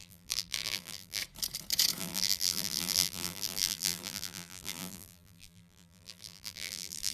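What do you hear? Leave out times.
Knife blades scraping and cutting through crumbly soap and a bath bomb.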